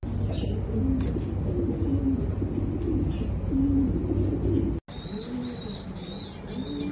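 Domestic homer pigeons cooing, a run of low coos one after another. The sound breaks off abruptly twice, and over the later coos a thin high chirp repeats about twice a second.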